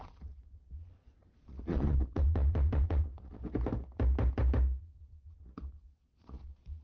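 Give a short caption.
A glass mason jar with a plastic funnel full of freeze-dried chicken pieces, tapped and shaken to settle the pieces down into the jar.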